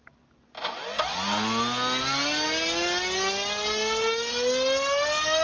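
NTM PropDrive 3536 1800 kV brushless outrunner motor spinning an 8x4 propeller on a 4-cell LiPo, starting about half a second in and throttled up steadily. Its whine rises in pitch and levels off near the end at full power.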